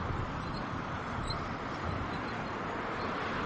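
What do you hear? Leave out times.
Steady road traffic noise, with cars passing close by.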